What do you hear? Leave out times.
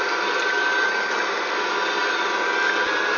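Electric hand mixer running steadily, its beaters whisking eggs, sugar and oil in a bowl, with a steady whine over the motor noise.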